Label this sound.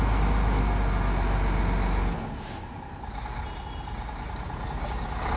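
dump truck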